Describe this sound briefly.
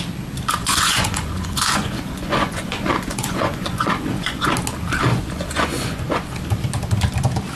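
A person chewing close to the microphone, with irregular crisp crunches of raw napa cabbage and other leafy vegetables eaten with fermented fish.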